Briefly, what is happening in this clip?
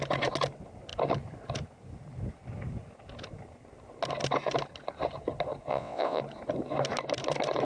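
Mountain bike ridden over a singletrack covered in dry fallen leaves: a steady rumble of the tyres and wind on the microphone, with irregular rattles and clicks from the bike.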